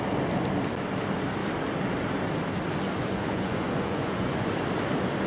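Steady rush of wind and sea wash, even throughout, with no distinct knocks or clicks.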